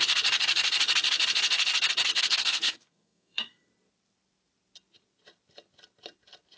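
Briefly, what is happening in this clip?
Electric drill running with a steady whine as it bores into a wooden block.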